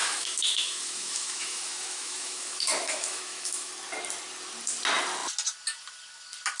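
Ghee sizzling steadily as gulab jamun fry in a small pan, with scattered light clicks and scrapes of a steel slotted spatula against the pan and a steel pot.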